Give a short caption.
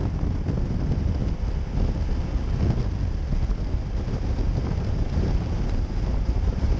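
Wind buffeting a helmet-side camera microphone on a motorcycle at highway speed: a loud, steady, fluttering rush, with the bike's engine and road noise underneath.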